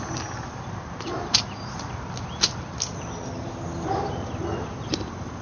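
A hen's beak striking the concrete as she pecks at a lizard: a few sharp taps, the loudest about one and a half, two and a half and three seconds in, over soft low clucking.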